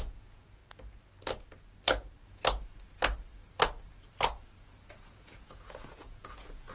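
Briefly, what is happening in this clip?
Makeup-mixed slime being stretched, folded and kneaded by hand, giving a run of irregular sharp sticky clicks and pops as air pockets burst.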